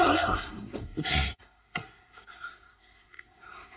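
A woman's laughter trails off in the first second and a half, then gives way to faint crayon scratching on paper with a few light taps and ticks.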